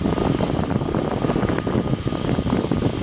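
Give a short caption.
Airbus A320neo's CFM LEAP-1A jet engines running at taxi power: a steady rumble with a faint whine, buffeted by wind on the microphone.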